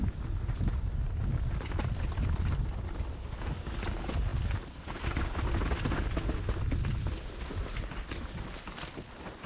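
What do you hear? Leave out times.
Wind rumbling on a GoPro Hero 9 action camera's microphone during a fast downhill mountain-bike ride on a dirt trail, with the bike rattling and knocking over the rough ground. The rumble swells and dips as the speed changes.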